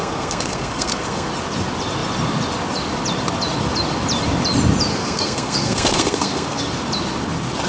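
A small songbird calling a run of short, high, falling notes, about two a second. Near the middle of the run comes a brief, sharp clatter, the loudest sound.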